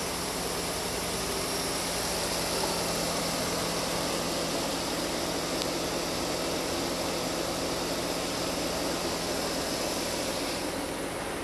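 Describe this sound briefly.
2015 Dodge Dart's 2.4L MultiAir four-cylinder engine idling steadily.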